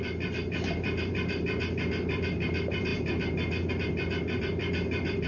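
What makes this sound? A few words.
background hum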